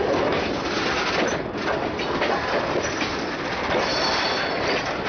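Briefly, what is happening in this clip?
Indian freight train running through, its wheels clattering over the rail joints in a loud, steady rumble.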